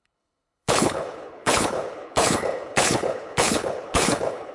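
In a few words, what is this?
rifle gunshot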